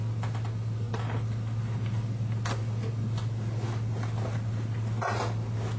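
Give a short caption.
Wire mesh cylinder and plastic lid being handled and fitted together: a few sharp clicks and knocks.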